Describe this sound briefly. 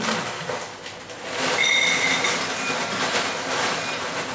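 Plastic biscuit packet rustling and crinkling as dry biscuits are snapped by hand and dropped into a bowl, with many small crunches and cracks.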